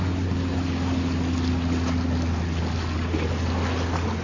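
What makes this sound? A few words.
engine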